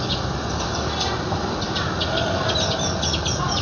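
A small bird chirping faintly in the background, a quick series of short high chirps in the second half.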